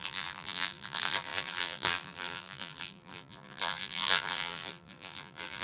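Clear plastic card wrapper crinkling in the hands as a foil trading card is worked out of it. It is a dense crackle that comes and goes, with its strongest surges about a second in and again around four seconds in.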